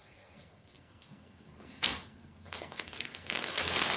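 Sarees and their wrapping rustling and crinkling as they are folded away and picked up, starting about two seconds in and getting louder near the end.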